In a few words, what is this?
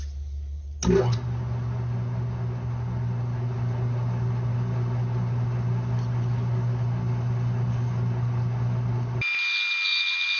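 metal lathe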